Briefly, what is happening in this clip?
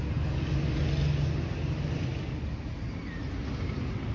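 City street traffic.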